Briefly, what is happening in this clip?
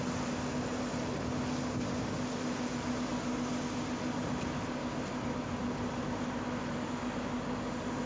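Class 66 diesel freight locomotive passing with a steady engine hum, hauling hopper wagons.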